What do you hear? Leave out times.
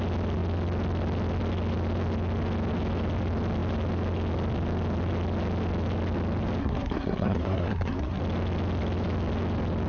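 A light helicopter's engine and rotor running in steady cruise, heard from inside the cabin: a loud, unchanging drone with a strong low hum.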